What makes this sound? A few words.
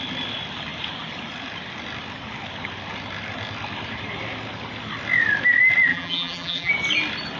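songbird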